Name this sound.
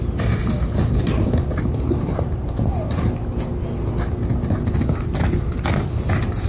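horse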